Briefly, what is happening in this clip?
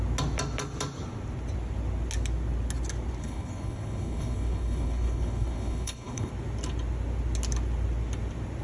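Light metallic clicks and taps of steel brake pad hardware, the retaining pin and spring clip, being worked into a Lexus SC430 rear brake caliper.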